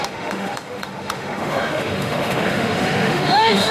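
Five sharp claps in quick succession, about four a second, in the first second and a half, followed by the chatter of voices in the arena.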